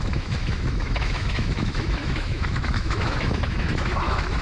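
Downhill mountain bike ridden fast over a rough dirt trail: tyres on loose dirt and roots with a dense run of rattles and knocks from the bike, under heavy wind rumble on the microphone.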